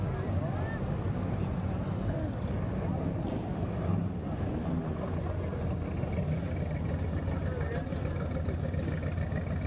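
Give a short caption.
Engines of classic cars running steadily and low-pitched as they drive slowly past.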